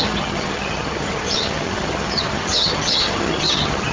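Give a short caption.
Steady rain falling.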